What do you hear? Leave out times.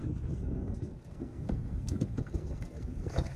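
Wind buffeting the microphone in a steady low rumble, with scattered knocks and two bursts of splashing as a hooked bluefish thrashes at the surface beside the boat.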